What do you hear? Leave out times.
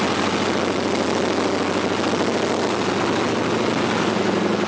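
Floatplane's piston engine and propeller droning loudly inside the cabin on the landing approach, its pitch shifting as power is worked.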